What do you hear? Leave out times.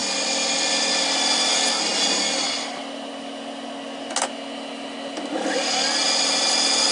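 A metal lathe runs with a steady whine while a boring bar cuts inside a spinning metal workpiece, making repeated bursts of grating cutting noise as it feeds in to a depth stop.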